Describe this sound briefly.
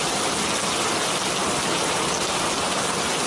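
Rain falling steadily, splashing on a wet road.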